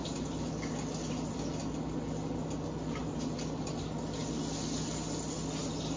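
Kitchen faucet running steadily into a sink, over a low steady hum.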